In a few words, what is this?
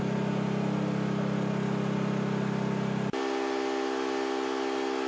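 generator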